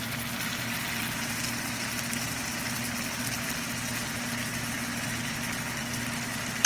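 Steady hum and hiss of a running kitchen appliance, like a fan motor, with a few sharp metallic clicks near the end as metal tongs knock against the cooking pot.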